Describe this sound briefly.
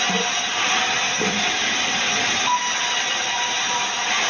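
Sawmill band saw cutting sengon (albizia) logs that are pushed by hand through the blade: a steady hissing rasp of the blade in the wood, with faint thin whining tones.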